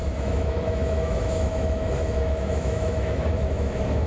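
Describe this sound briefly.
Interior of an MTR Adtranz-CAF electric train running through a tunnel: a steady low rumble of wheels on rail under a constant whine that drifts slightly lower in pitch as the train nears its terminus.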